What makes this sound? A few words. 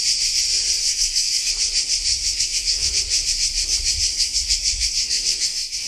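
cicadas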